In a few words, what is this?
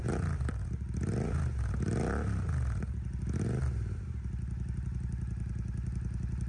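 motorcycle engine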